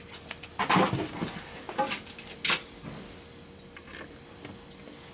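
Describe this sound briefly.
Scattered light knocks and scrapes of hands handling a PVC pipe set in a plywood panel.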